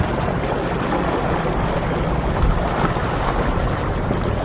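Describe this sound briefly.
An engine running steadily, with water rushing and pouring over it.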